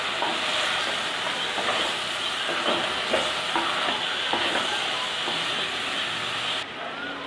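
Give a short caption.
Mixed vegetables sizzling as they sauté in oil in a clay pot, with a wooden spatula stirring them and knocking against the pot.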